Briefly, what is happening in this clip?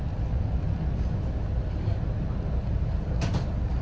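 Steady low rumble inside a commuter train car rolling into a station.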